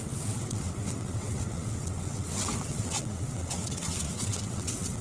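Car idling with a steady low rumble, heard from inside the cabin. Small rustles and clicks of things being handled come through about two and a half and three and a half seconds in, and a louder rustle comes near the end.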